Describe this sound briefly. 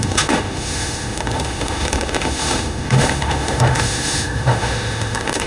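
Small metal pick clicking and scraping against the plastic screw-cover plugs of a Chevrolet Astro van's door panel as they are pried out. A few sharp clicks.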